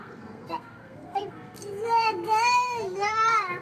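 A toddler's high-pitched voice: a few short soft sounds, then two long, wavering, drawn-out calls in the second half.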